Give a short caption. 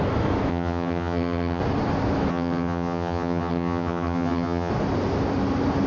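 Long metro-station escalator running, a steady mechanical rumble with a low hum over the station's ventilation noise.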